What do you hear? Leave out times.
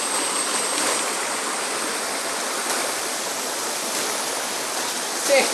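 Rushing river water, a steady, even hiss.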